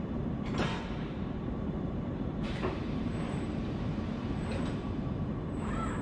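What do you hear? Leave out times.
Automated assembly-line machinery running with a steady mechanical hum, broken by scattered sharp clicks and knocks.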